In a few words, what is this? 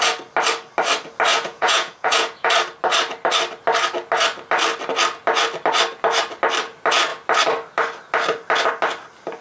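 hand scraper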